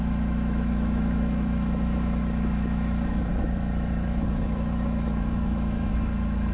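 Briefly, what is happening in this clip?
Polaris Scrambler 1000 ATV's parallel-twin engine running under way, its pitch stepping up and down a few times with the throttle.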